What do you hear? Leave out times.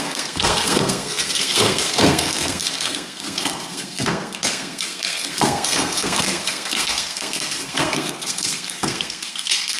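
Irregular knocks, taps and scrapes of hand work on the rusty sheet-metal bedside of a pickup, with no power tool running.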